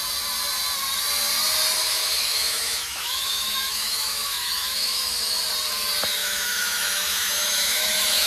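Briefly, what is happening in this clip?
E99 K3 Pro mini quadcopter's motors and propellers whining, several high tones wavering in pitch as the drone flies, with a few low thumps.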